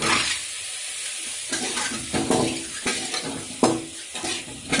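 Boiled eggs sizzling as they fry in hot oil in a metal kadai, with sharp scrapes and knocks against the pan several times as the eggs go in and are turned with a metal spatula.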